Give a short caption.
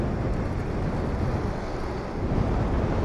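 Steady rumbling wind noise on the microphone of a camera mounted on a moving e-bike.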